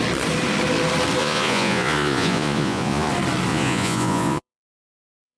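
Racing ATV engines running and revving as the quads pass, the pitch rising and falling. The sound cuts off suddenly about four and a half seconds in.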